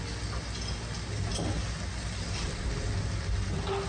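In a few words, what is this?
frying pan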